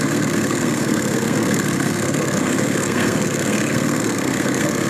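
Two-stroke chainsaw engine (a GL5200M) mounted in a large model aircraft, running steadily on the ground with its propeller spinning.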